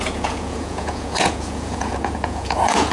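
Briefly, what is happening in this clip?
A small cardboard blind box being handled and opened: three sharp clicks and snaps of card, with a few fainter ticks between them, over a low steady hum.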